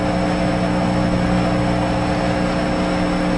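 Steady electrical mains hum, several constant tones over a faint hiss, with no other sound.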